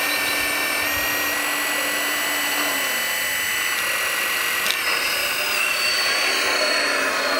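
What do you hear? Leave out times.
Electric motors and gears of 1:14.5 scale RC construction models whining. Several steady tones step and glide up and down in pitch as the machines speed up and slow down.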